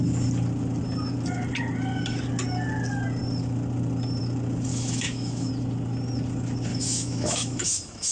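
A steady low hum that cuts off suddenly near the end, with birds chirping over it, repeated short high chirps and a few lower calls about one to two seconds in.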